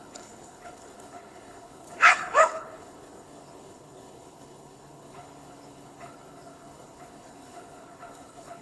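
A Belgian Malinois barks twice in quick succession, about half a second apart, some two seconds in.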